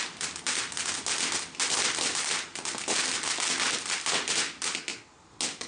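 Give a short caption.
Ground fountain fireworks crackling densely: a fast, unbroken run of sharp pops over a spray of sparks.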